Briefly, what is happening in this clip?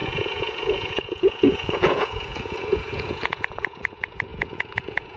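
Steady engine-like hum heard underwater.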